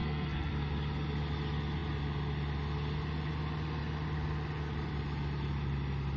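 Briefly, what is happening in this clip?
Kubota M6040 SU tractor's four-cylinder diesel engine running steadily under load as it pulls a rotary cultivator through wet rice-paddy mud. The engine note wavers gently up and down as the load changes.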